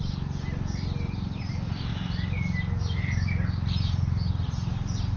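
Birds chirping in quick, repeated short calls, over a steady low rumble.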